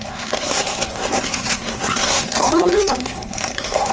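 Plastic toy packaging crinkling and rustling as it is handled and unwrapped, with a few sharp clicks, the loudest right at the start. A brief voice sound comes about two and a half seconds in.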